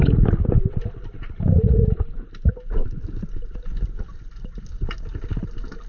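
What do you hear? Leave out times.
Muffled underwater sound picked up by a submerged camera.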